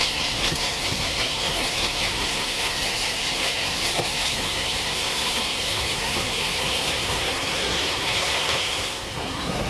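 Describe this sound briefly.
Bulleid Battle of Britain class steam locomotive, an air-smoothed light pacific, approaching with a steady loud hiss of steam.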